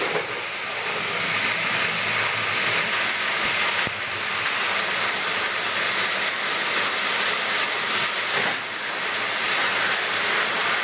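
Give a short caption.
Steady rushing running noise of an electric train travelling at speed on an electrified main line, heard from inside the driver's cab.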